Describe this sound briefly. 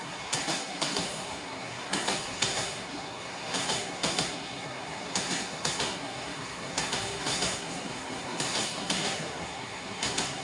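Container freight wagons running through a station at speed, their wheels clattering over the rail joints in a steady clickety-clack rhythm.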